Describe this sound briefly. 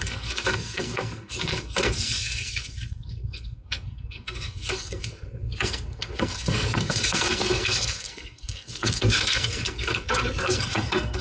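Gloved hands handling and routing sleeved PC power cables inside a computer case: an irregular run of rustling and many small plastic clicks and taps.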